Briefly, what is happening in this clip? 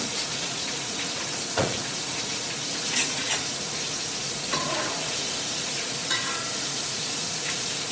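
Food sizzling steadily in a hot frying pan.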